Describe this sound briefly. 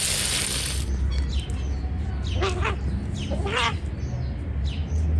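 Farm animals bleating several times in short calls.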